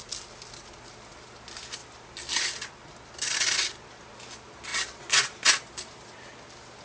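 Butter knife scraping and spreading butter across a slice of toast: a few short, faint scrapes, one longer stroke about three seconds in, then three quick scrapes.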